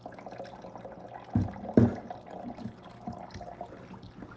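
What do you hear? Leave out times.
Thin stream of water from a kitchen faucet splashing over hands as they rinse something under it, the splashing coming and going.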